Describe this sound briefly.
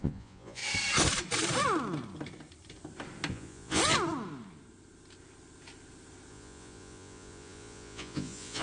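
Cordless power tool driving a socket on an extension at the rear brake caliper bracket bolts. It runs in two short bursts that wind down in pitch as they stop.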